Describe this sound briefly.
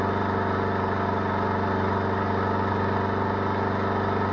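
Land Rover Defender 110's remapped four-cylinder TDCi diesel pulling steadily under load while towing a tractor on a tri-axle trailer.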